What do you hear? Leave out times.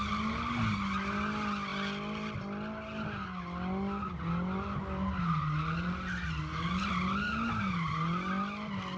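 A car drifting in circles.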